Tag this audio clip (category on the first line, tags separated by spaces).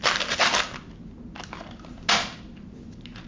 Sound effects > Objects / House appliances
thumb-tacks rattling tub pins plastic-tub rattle shake thumbtacks shaking drawing-pins stationery small-items